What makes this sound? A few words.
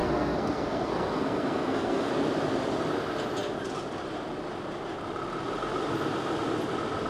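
fire engine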